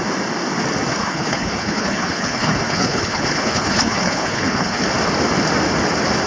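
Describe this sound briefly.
Ocean surf breaking and washing up a sand beach, mixed with the rush of creek water running out into the sea.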